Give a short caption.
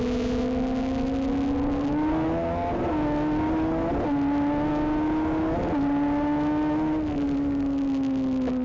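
In-car sound of a Legends race car's Yamaha four-cylinder motorcycle engine at racing speed.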